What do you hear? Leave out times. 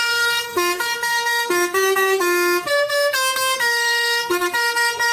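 Tour bus 'basuri' telolet horn playing a loud tune: a quick run of changing notes over a steady held tone.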